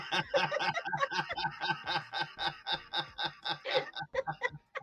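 A woman laughing in a long run of quick, rhythmic bursts that thin out into a few separate ones near the end.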